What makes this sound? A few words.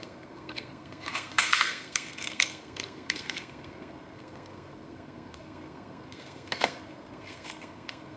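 circuit board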